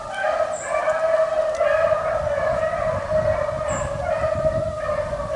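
A pack of beagles baying on a rabbit's trail, their long overlapping howls blending into a steady chorus.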